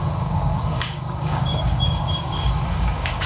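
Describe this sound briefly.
A few light clicks from a stack of metal ring magnets and a nut on a threaded rod being handled.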